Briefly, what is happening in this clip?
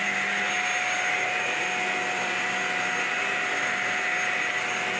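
Shark Apex upright vacuum switched on.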